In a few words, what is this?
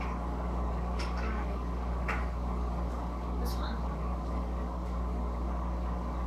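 room hum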